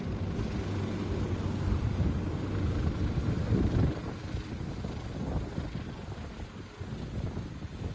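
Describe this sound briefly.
Helicopter flying, its rotor beating steadily.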